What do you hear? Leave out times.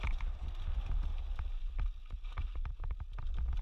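Mountain bike rolling fast over a rocky trail: tyres crunching over loose rock and the bike clattering with many quick, irregular knocks, over a steady low rumble.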